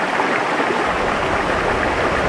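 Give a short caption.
Stream water rushing steadily.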